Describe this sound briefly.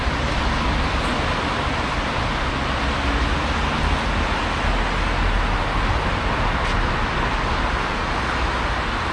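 Road traffic on a city street: a steady rumble of car engines and tyres.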